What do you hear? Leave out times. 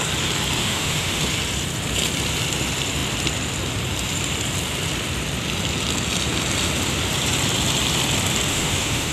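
A strong jet of watering water spraying onto soil and pineapple plants: a steady hiss and patter like heavy rain.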